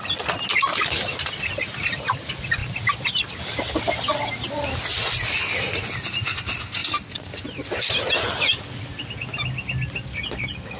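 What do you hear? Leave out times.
Young Barred Rock and Black Australorp chickens softly clucking and peeping.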